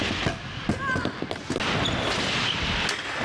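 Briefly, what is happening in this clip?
Scooter decks and wheels knocking and clattering on a wooden skatepark floor and ramps during a crash.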